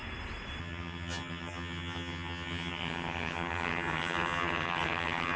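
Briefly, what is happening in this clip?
Street traffic.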